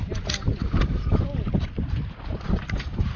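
Wind buffeting the microphone and water sloshing against a small boat's hull, with scattered knocks and clatter from the deck.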